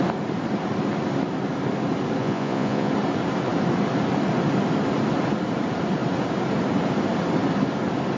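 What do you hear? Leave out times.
Steady aircraft engine and airflow noise heard inside the cockpit on final approach.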